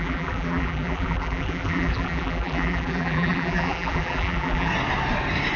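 Jet ski engine running out on the river, getting louder near the end, over a steady low rumble.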